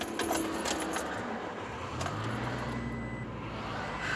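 Keys jangling with a few sharp clicks, then a car engine's steady low hum coming in about two seconds in, heard from inside the cabin.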